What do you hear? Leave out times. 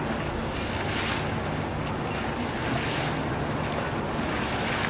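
Wind buffeting the microphone over a steady low hum, with several brief rushing swells of noise.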